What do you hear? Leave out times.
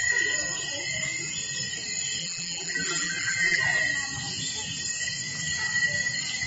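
Night insects trilling steadily at a high pitch, the trill swelling and fading in long stretches, over a wood fire burning in an open fire pit with a few faint crackles.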